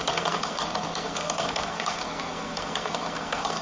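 Typing on a computer keyboard: quick runs of key clicks, with a short pause a little past halfway, over the faint steady hum of a fan.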